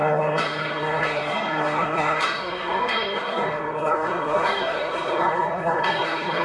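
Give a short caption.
The six-bell concert of the Basilica dei Fieschi tower, tuned in D and cast by the Picasso foundry, rung by hand in the Ligurian 'a ducale' style, heard loud and close from inside the belfry. A bell's hum dies away.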